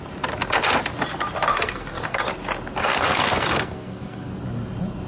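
Clicks, clatter and rustling of things handled at a shop checkout counter, with a louder rustle about three seconds in, then a low steady hum.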